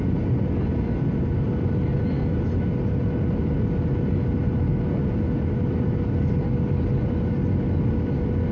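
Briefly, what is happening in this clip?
Steady cabin noise of a Boeing 737-800 on short final approach: the rush of airflow and its CFM56-7B turbofans at approach power, with a faint steady hum running through it.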